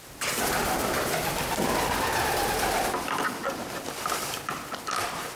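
Pigeons cooing in a small, echoey room, with one drawn-out coo about half a second in. A few sharp clicks and knocks follow, the loudest about five seconds in.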